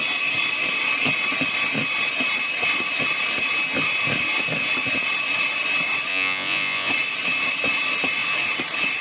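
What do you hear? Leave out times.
Electric hand mixer running steadily with a high motor whine, its beaters whisking a foamy egg-and-sugar cake batter with irregular light knocking in the bowl.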